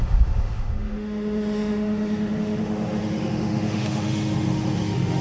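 Air ambulance helicopter running, a steady engine drone over a low rotor flutter.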